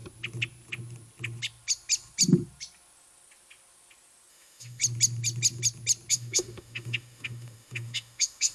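Little owl giving rapid trains of sharp, scolding alarm calls, about six a second. A loud low thump comes about two and a half seconds in, and the calls stop for about two seconds. They then resume, and another thump falls at the end.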